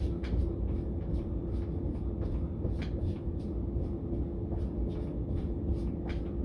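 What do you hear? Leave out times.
Steady low room hum with faint, irregular scuffs and taps of a person moving on the spot while exercising.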